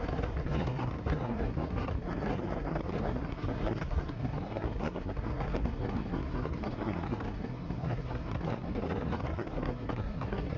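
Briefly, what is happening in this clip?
Heavy, steady wind noise on a GoPro microphone riding a Harley-Davidson motorcycle at highway speed, with the motorcycle's engine under it.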